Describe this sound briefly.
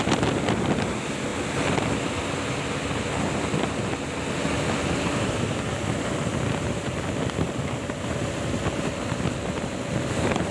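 Heavy wind buffeting on the microphone of a sport motorcycle riding at highway speed, with the bike's engine running steadily underneath.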